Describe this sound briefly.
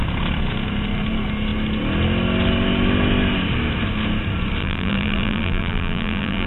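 Quad bike engine running while ridden along a snowy track.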